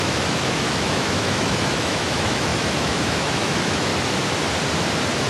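Steady, even hiss of background noise with no distinct sounds standing out.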